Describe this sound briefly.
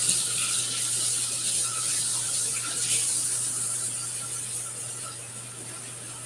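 Kitchen tap turned on and running into the sink while a hand is washed under it, a steady hiss of water that slowly grows quieter.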